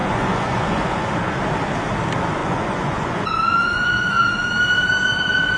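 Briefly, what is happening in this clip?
Police car siren.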